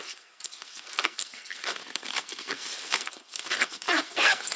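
Hard plastic breast pump parts being handled: a quick run of small clicks and rattles with some rustling.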